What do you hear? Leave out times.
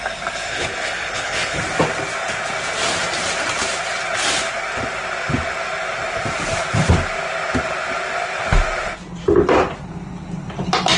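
Kitchen counter sounds.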